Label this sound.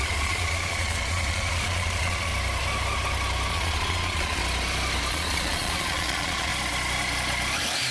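motorcycle engine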